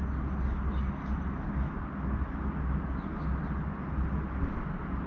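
Steady low rumbling hum and hiss of room noise picked up by a pet camera's microphone, with a few faint, short high chirps.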